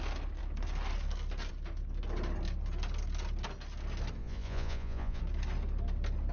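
Steel tow chain clinking and rattling as it is handled and dragged over the rollback's diamond-plate steel deck, in many short irregular clanks, with a steady low drone underneath.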